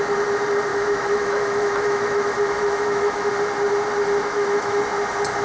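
Cooling fans of a powered-up Bay Networks 28115/ADV Ethernet switch running at full speed: a steady hum over an even rush of air.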